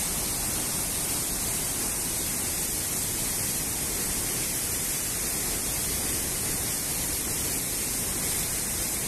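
Davis Falls, a waterfall plunging into a narrow rock gorge: a loud, steady rush of water.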